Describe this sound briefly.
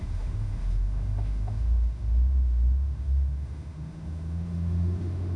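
A wooden spoon stirs a thick tomato and spice mixture in a nonstick wok, with light scattered taps of the spoon against the pan.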